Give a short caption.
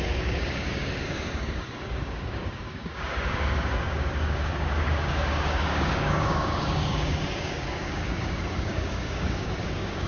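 A procession of farm tractors, including a New Holland 7740, Massey Fergusons and a Claas, driving past one after another: diesel engines running and tyres hissing on the wet road, each swelling and fading as it goes by.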